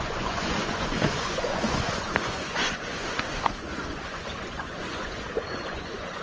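Small stream flowing and rippling steadily, with a few faint clicks and a brief swish about two and a half seconds in.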